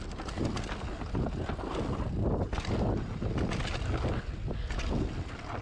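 Mountain bike ridden down a rough dirt trail: tyres rumbling and the bike rattling and knocking over bumps, with wind buffeting the microphone.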